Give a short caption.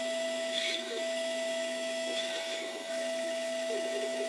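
Bench drill press spinning a sanding drum, running with a steady whine while a wooden knife-handle scale is ground against it for rough shaping. The grinding of the wood comes and goes as the piece is pressed on and eased off.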